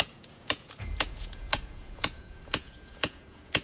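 Hand hammer striking and splitting shale slabs in a steady rhythm, about two sharp knocks a second.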